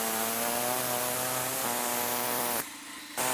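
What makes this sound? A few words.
reciprocating saw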